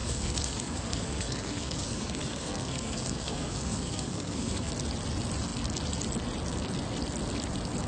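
Pork belly slices sizzling steadily on a hot grill plate, a dense fine crackling, with a brief knock of tongs on the plate right at the start.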